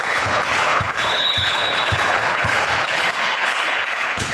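Spectators clapping in a sports hall after a volleyball point, the applause dying away near the end.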